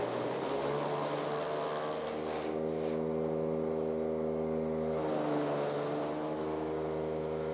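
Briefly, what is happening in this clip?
A machine's motor running steadily under load.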